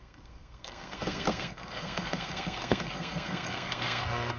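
Cordless Makita drill/driver driving a screw through a vehicle headliner into a wooden spacer block. The motor starts about a second in and runs steadily.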